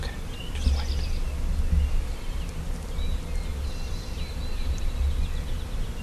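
Songbirds chirping and singing over a low, uneven rumble that swells about half a second in.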